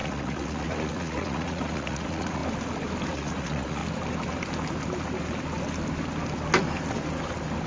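Mutton curry simmering in an aluminium pot over a wood fire: a steady bubbling hiss over a low hum, with one sharp click about six and a half seconds in.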